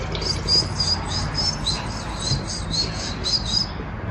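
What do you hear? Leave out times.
A person whistling high, warbling notes at a pet bird to coax it to chirp.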